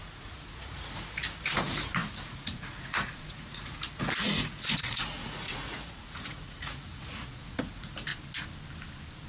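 Scattered light rustles, scuffs and clicks from people moving about and the phone rubbing against clothing. The loudest cluster comes about four to five seconds in, with a few sharp ticks near the end.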